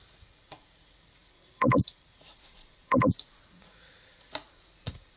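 Two short, loud knocks a little over a second apart, with a few faint clicks around them, from handling at the computer as the screen switches programs.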